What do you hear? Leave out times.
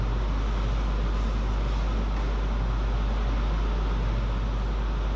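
Steady low hum with a few light clicks scattered through it.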